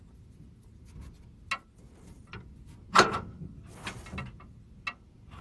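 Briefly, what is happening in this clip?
Scattered small clicks, knocks and rubbing as hands and tools work a new rear shock absorber and its mounting bolt into place under a pickup truck.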